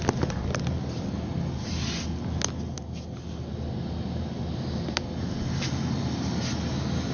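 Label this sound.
rustling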